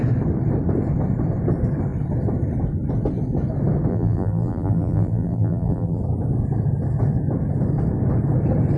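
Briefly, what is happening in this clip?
Moving passenger train heard from on board at an open doorway: the steady rumble of wheels on the rails mixed with rushing air.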